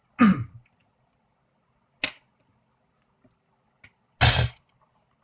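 Handling of a spiral-bound paper notebook: two short, loud thumps about four seconds apart, with a single sharp click between them.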